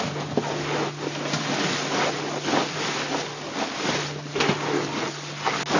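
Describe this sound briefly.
Aso takana mustard-green leaves being rubbed and kneaded with salt by rubber-gloved hands in a wooden box.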